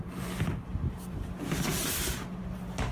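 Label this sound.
handling noise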